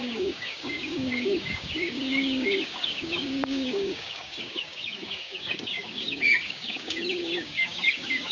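Domestic pigeons cooing, several low warbling coos following one another with a short lull past the middle, over constant rapid high chirping from other birds.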